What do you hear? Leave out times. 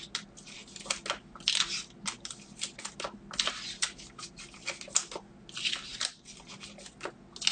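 Trading cards being handled and slipped into soft plastic penny sleeves and rigid plastic top loaders: many short, irregular plastic rustles, crinkles and clicks.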